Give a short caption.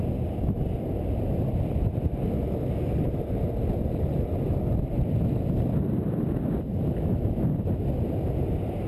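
Loud, steady wind rush buffeting the microphone of a camera moving at downhill longboarding speed, with a low road rumble underneath.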